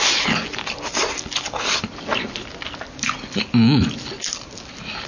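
Close-miked chewing of a mouthful of burger (soft bun and beef patty with onion): wet, crackly mouth sounds and small crunches. A short hum of the voice comes about three and a half seconds in.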